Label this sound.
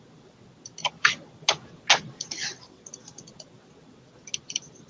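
computer mouse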